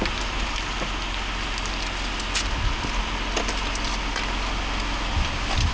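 Steady low rumble of the Ford Interceptor Utility idling, heard close to its tailpipe, with a few scattered light clicks from the power cord's plug being handled at the bumper inlet.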